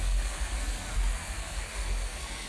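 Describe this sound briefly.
Fountain jets and a curtain of falling water splashing into a pool: a steady rush of water.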